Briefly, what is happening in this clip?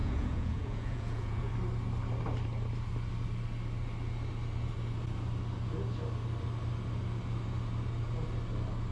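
Diesel railcar heard from inside the passenger cabin: a steady low engine hum and track rumble.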